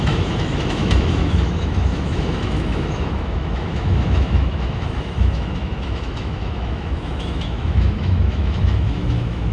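R160 subway train running away along the elevated track: a steady rumble of wheels on rail with light clatter and a faint high whine.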